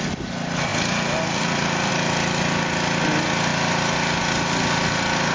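A steady mechanical hum, like a running engine, holding the same pitch throughout, with a brief dip about a third of a second in.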